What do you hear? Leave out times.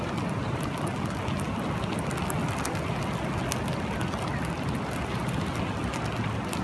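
Steady rush of a swollen river flowing over rock, with light rain speckling the water as fine ticks.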